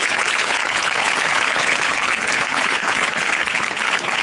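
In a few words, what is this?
crowd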